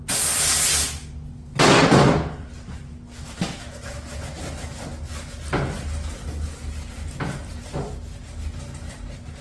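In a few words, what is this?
spray can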